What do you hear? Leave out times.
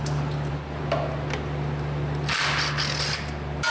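Cordless power driver with a 10 mm socket spinning out transmission strainer bolts in short bursts.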